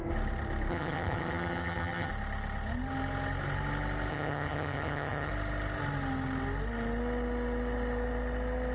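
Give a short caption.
Caterpillar 299D XHP compact track loader's diesel engine running, heard up close from a camera mounted on the machine.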